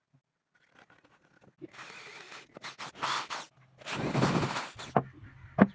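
Short bursts of scraping on wood, then an electric drill boring into a pine block for about a second, and a sharp click near the end.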